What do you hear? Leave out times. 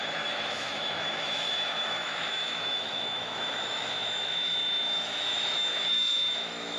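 The twin Rolls-Royce Dart turboprop engines of a YS-11 running as the aircraft slows after landing and taxis, with a steady high-pitched whine.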